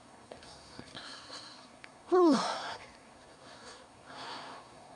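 A man's short wordless vocal sound about two seconds in, dropping in pitch, with a breathy tail after it. Faint rustling and breathing around it.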